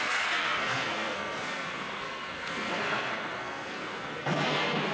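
Ice hockey game sounds in an indoor rink: a steady noisy wash of skating and play on the ice, with a sudden loud hit about four and a half seconds in.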